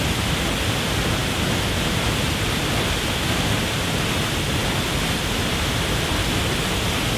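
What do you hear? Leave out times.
Waterfall plunging into a pool: a steady, unbroken rush of falling water and churning whitewater.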